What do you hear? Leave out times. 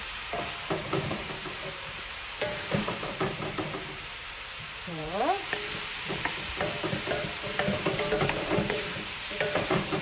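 Vegetables and chicken stir-frying in a hot Weber wok: a steady sizzle, with wooden spatulas scraping and knocking against the pan.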